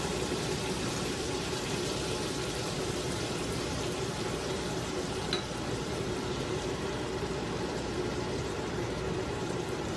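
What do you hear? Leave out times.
Pancakes frying in melted butter in a nonstick skillet: a steady sizzle.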